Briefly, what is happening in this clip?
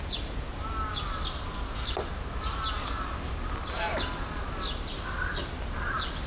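Birds calling steadily in a fast run of short, repeated chirps.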